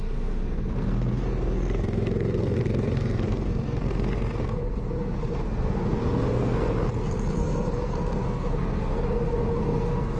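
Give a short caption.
Sodi RT8 rental go-kart engine running at speed, heard close up from a camera mounted on the kart, its note rising and falling through the corners over a steady low rumble.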